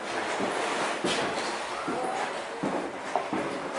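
Railway passenger coach running along the track, heard from inside the carriage: a steady rumble and rattle of wheels and bodywork.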